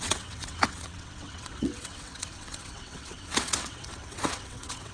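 Goat kids tearing at and chewing broad leaves: rustling with a handful of sharp, irregular crackles and snaps, over a low steady hum.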